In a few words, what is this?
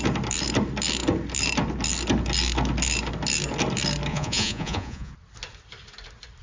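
ratchet wrench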